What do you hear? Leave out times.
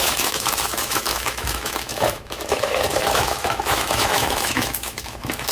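Plastic film and paper crinkling and rustling as a diamond-painting canvas and its paper sheets are handled and folded to go back into their original packaging.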